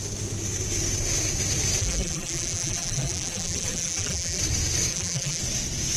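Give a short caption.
Freight train passing close by.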